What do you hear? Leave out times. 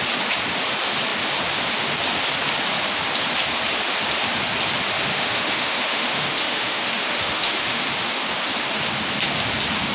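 Steady rain falling, an even hiss with scattered sharper ticks of drops striking nearby surfaces.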